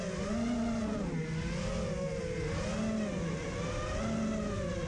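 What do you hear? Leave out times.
FPV racing quadcopter's motors and propellers whining loudly, heard from on board.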